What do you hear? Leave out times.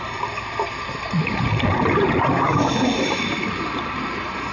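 Scuba diver's exhaled air bubbles gurgling up from the regulator, recorded underwater.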